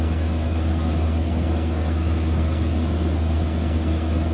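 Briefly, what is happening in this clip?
Lechmotoren mobile ground power generator running steadily with a loud, low, even hum.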